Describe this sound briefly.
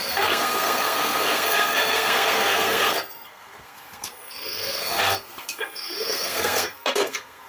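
Hand-lever cold-forging bending machine bending a twisted steel bar around its die: the steel creaks and scrapes in repeated rising squeaks.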